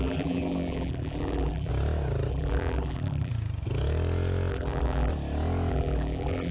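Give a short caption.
Yamaha WR155R's single-cylinder four-stroke engine revving up and down again and again as it pulls the bike up a rutted dirt-trail climb.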